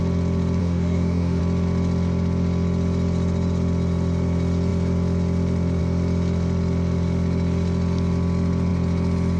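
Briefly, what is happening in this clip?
Small outboard motor pushing a canoe, running at a steady, unchanging speed.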